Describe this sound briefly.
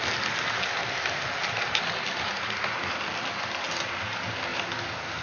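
H0-scale model train running past on the layout track: a steady rushing rattle of small wheels on the rails with a faint motor hum and scattered light clicks.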